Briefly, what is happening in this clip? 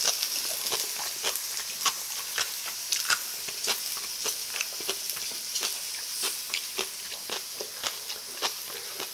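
Beef, potato and mushroom slices sizzling on a tabletop grill pan, a steady high hiss.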